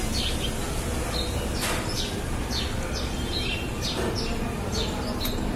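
Small birds chirping in the background: short, high, falling notes repeated irregularly, several a second at times, over a faint steady ambient hum.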